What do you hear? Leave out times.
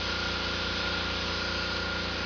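Engine-driven pressure washer running steadily while the wand sprays water onto concrete paving, a hiss of spray over the engine's steady note.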